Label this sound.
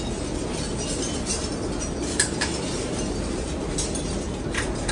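ceiling fan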